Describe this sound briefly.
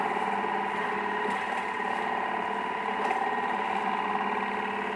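Thermomix TM6 running at speed 4 while heating butter and chopped garlic toward 50 °C: a steady motor whine with a few held tones.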